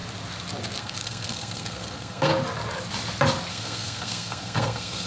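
Instant noodles and sliced sausage sizzling in a non-stick frying pan as they are stir-fried with a slotted spatula, with light scraping and three knocks of the spatula against the pan about a second apart in the second half.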